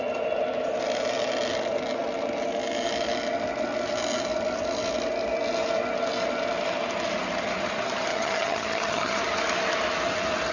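A three-rail O gauge model train, a 4-4-0 steam locomotive pulling freight cars, rolling past close by: a steady motor hum with the wheels rattling and clicking over the rails.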